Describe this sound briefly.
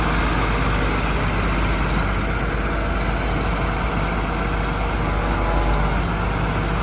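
MAN truck's diesel engine idling steadily.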